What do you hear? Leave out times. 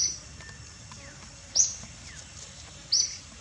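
Bird chirping.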